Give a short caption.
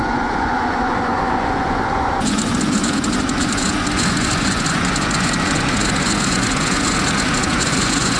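Mini bikes racing at full throttle.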